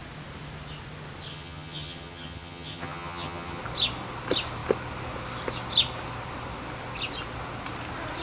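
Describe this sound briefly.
Outdoor summer ambience.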